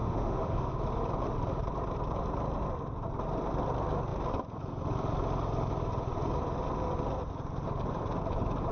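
Small engines of homemade go-karts running hard at racing speed, with the engine note dipping briefly twice, the second time suddenly about four and a half seconds in.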